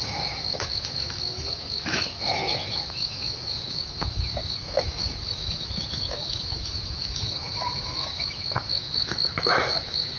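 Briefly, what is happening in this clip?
Crickets chirping faintly in a steady, rapid, high-pitched pulse, with a few faint clicks and rustles.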